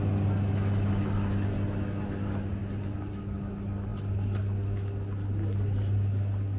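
A motor vehicle's engine running at a steady speed, a low, even hum that does not change pitch and fades slowly.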